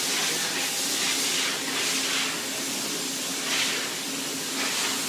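Mazak H1250 horizontal machining center's spindle running steadily in its second gear range: a constant hum under a loud, even hiss.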